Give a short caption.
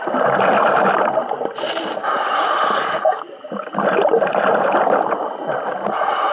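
A scuba diver breathing underwater through a regulator.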